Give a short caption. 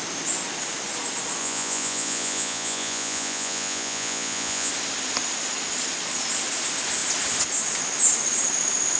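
Tropical forest ambience of insects calling: a steady high-pitched whine and repeated bouts of fast, pulsed high trills, with a few short high chirps.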